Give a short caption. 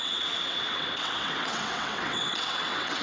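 Table tennis rally: the ball clicking off the bats and the table at irregular intervals.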